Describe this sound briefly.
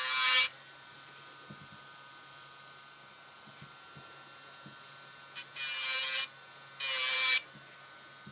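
Pen-style electric nail drill (e-file) running with a steady whine, its bit grinding against an artificial nail in loud passes.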